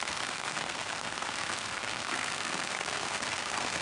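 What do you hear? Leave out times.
Heavy rain pattering steadily on a tent flysheet, with drops falling from its edge into metal camping mugs set out to collect rainwater.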